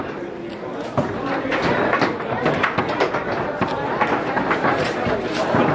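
Many sharp clacks and knocks from foosball tables in play, balls and rods striking hard, scattered irregularly over the steady chatter of a crowd in a large hall.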